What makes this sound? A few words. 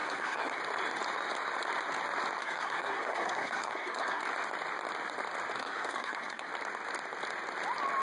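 applause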